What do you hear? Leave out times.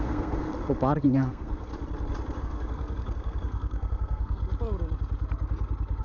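Yamaha FZ V3's single-cylinder engine running at low speed as the motorcycle slows to a stop. Its beat slows and becomes evenly spaced.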